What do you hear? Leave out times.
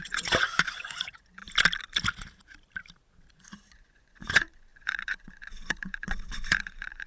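Scraping and knocking on a Water Wolf underwater camera's housing as it moves in the water.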